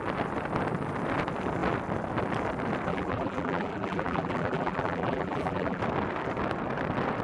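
Steady wind noise rushing over the camera's microphone while riding a bicycle at speed.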